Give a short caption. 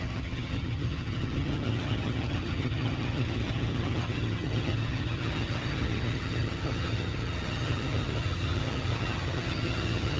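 Amtrak passenger train passing on the adjacent track behind a standing freight train: a steady low rumble of the train.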